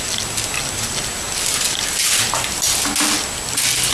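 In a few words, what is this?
cat food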